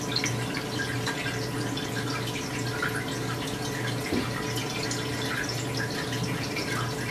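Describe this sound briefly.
Aquarium water circulation: a light, continuous patter of small drips and bubbles over a steady low hum.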